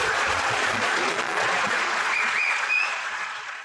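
Audience applauding at the end of a live big-band number, with a brief faint whistle about two and a half seconds in; the applause fades out to silence near the end.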